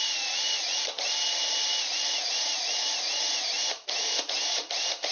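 Cordless drill running as it bores into a fibreglass dash panel: a steady motor whine that sags and recovers in pitch as the bit bites, stopping briefly a handful of times.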